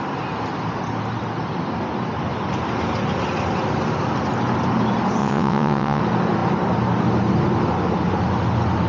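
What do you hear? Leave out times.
Street traffic: cars passing on a city road, with a steady rush of tyres and engines.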